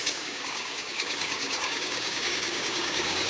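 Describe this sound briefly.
Road traffic: heavy truck and motorcycle engines running as they pass.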